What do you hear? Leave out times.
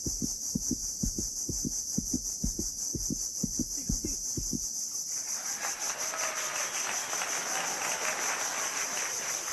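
Steady high insect buzz from the mangroves throughout.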